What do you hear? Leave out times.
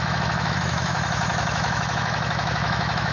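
Miniature gasoline engine running steadily, driving a miniature water pump.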